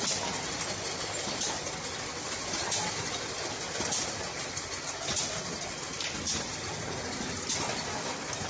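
Monobloc bottle filling and capping machine running, a steady mechanical clatter with a short sharp burst in the high range about every second and a quarter, as the machine cycles.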